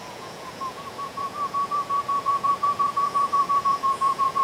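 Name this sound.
bird call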